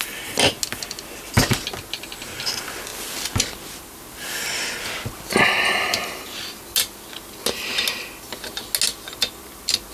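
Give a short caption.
Scattered clicks and knocks of plastic and metal parts being handled: the Commodore 8050 disk drive's removed front panel and its disk-door latch mechanism worked by hand.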